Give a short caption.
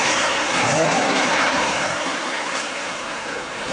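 Ford Mustang V6 with a GT exhaust system being revved while parked, in a string of short throttle blips, each rising and falling in pitch.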